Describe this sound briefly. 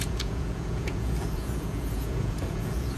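A 52100 steel knife blade stroked back and forth on a Shapton whetstone wet with nagura slurry: a faint, rasping rub with a few light clicks of the blade on the stone.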